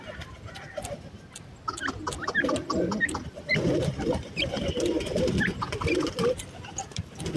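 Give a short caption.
Francolins foraging on dry sandy soil: soft low clucks mixed with many small clicks and scratches of pecking and scratching in the dirt, busiest in the latter half.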